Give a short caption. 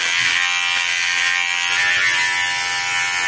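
Cordless Wahl dog clipper running with a steady electric hum, its pitch wavering slightly as the blade cuts through the dense curly coat on a standard poodle's rear leg.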